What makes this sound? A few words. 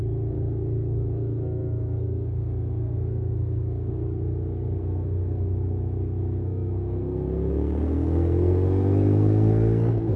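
motorcycle engine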